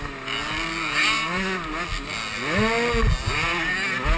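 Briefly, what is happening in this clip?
KTM 65 two-stroke dirt bike engine revving hard, its pitch climbing and dropping again and again through gear changes and throttle cuts, with wind rumble on the helmet camera's microphone.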